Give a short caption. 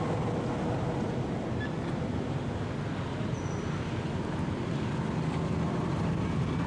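Steady outdoor background din, a continuous rushing noise like distant road traffic, with no clear monkey calls.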